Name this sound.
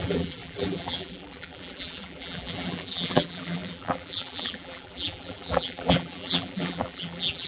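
birds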